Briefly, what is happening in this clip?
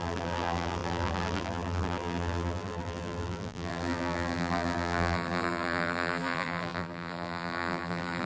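Helicopter hovering low overhead with a load slung beneath it: a loud, steady drone of rotor and turbine.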